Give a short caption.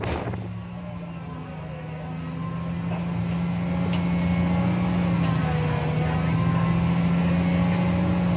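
Hitachi hydraulic excavator's diesel engine running under load while the bucket digs overburden, heard from inside the operator's cab.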